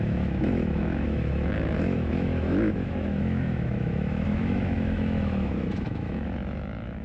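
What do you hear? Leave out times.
Honda CRF150RB dirt bike's four-stroke single-cylinder engine, heard on board while riding, its pitch rising and falling with the throttle, with a few sharp ticks along the way.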